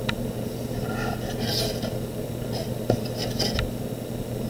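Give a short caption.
Light handling sounds as a wooden model airplane is lifted and turned and a paintbrush is worked on it: a few soft clicks and short rustles, over a steady low room hum.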